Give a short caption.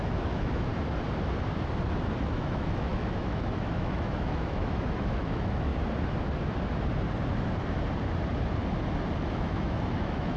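Kootenai Falls on the Kootenai River, the water rushing steadily as a loud, even, unbroken roar of falling and churning water.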